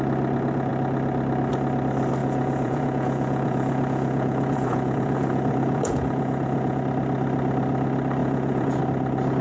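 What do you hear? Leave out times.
BMW E46 320d's four-cylinder turbodiesel idling steadily at the exhaust after a cold start, with no revving.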